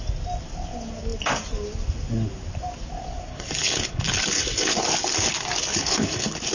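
Plastic packaging crinkling and rustling as it is handled, with one sharp click just before one and a half seconds in and a dense run of crackling from about halfway through.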